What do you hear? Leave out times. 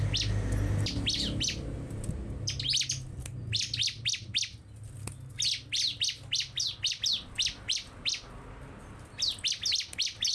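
Bar-winged prinia (ciblek) singing.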